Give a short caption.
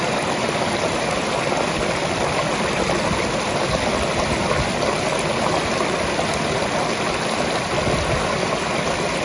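Small creek waterfall pouring over rock and splashing into the pool below: a steady, even rush of water.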